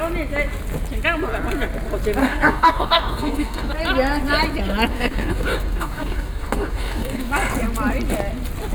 普天宮, Fangyuan Township - in front of the temple
In the square in front of the temple, Tourists and vendors, Traffic Sound, Zoom H4n+ Soundman OKM II, Best with Headphone( SoundMap20140105- 3 )
Fangyuan Township, 芳漢路芳二段161巷100號, January 2014